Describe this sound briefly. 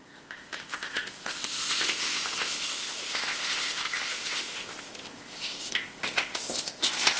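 Irregular spells of crinkling and crackling as dry citric acid is measured out into a small cup.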